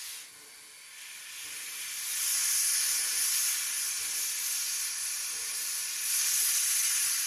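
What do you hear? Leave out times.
Sierra Railway No. 3, a 4-6-0 steam locomotive, hissing loudly as steam blows from its open cylinder cocks, the hiss swelling and fading.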